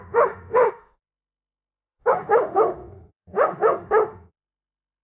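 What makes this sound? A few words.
dog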